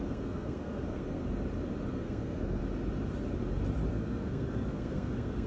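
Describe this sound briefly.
Steady low rumble inside a vehicle's cab driving on a dusty dirt trail: engine and tyres on dirt and gravel.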